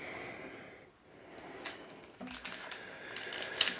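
Trading cards and plastic card-pack wrappers being handled: a soft rustle, then from about one and a half seconds in, a run of light clicks and crinkles.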